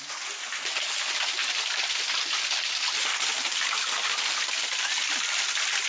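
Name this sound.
waterfall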